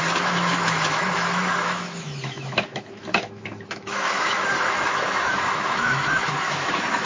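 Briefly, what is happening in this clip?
Sauber canister vacuum cleaner running at full suction.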